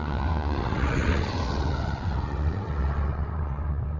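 Steady low rumble of a distant diesel freight train approaching. A swell of rushing noise rises and fades, peaking about a second in.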